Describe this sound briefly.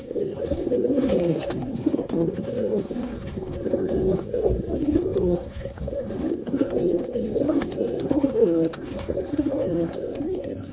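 Domestic pigeons cooing, their low coos overlapping without a break.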